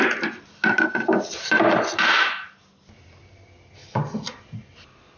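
Wooden drawer fronts being laid into a cabinet's face frame: the boards slide and knock against each other and the frame in a dense clatter for about three seconds. A few lighter taps follow near the end as one front is nudged into place.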